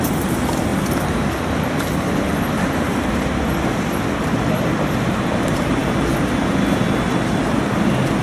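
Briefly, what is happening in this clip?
Steady outdoor city ambience: road traffic noise with faint voices of passers-by.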